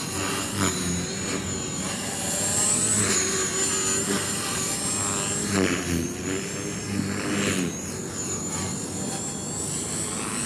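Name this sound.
RC helicopter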